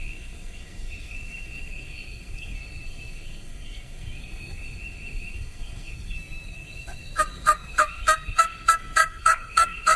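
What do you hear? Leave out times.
A long run of turkey yelps.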